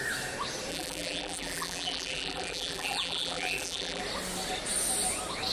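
Outdoor birdsong: several birds chirping with many short rising notes, and a quick rapid trill near the end, over a faint low hum.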